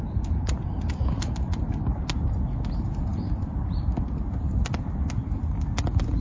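Burning firewood crackling with sharp, irregular pops over a low steady rumble.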